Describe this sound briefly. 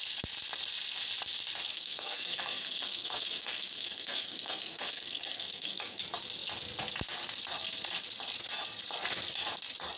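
Hot oil sizzling and crackling steadily in a small kadhai as mustard seeds, dried red chillies and curry leaves fry for a tempering. A spoon stirs them, with a couple of sharp clicks against the pan.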